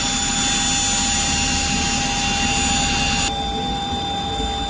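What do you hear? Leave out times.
Turbofan engines of a twin-engine business jet running at idle on the ground: a steady whine of several pitched tones over a low rumble.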